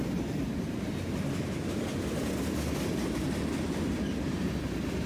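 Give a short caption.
Freight cars of a passing CN freight train rolling by at close range: a steady rumble and clatter of steel wheels on the rails.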